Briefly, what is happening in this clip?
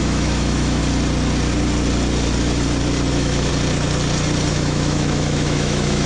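Woodland Mills portable bandsaw mill running on its small gas engine.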